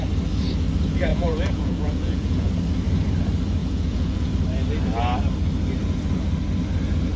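Pickup truck engine running steadily as the truck creeps along at walking pace, a low even hum, with the rolling noise of a loaded caster dolly being towed over asphalt beside it.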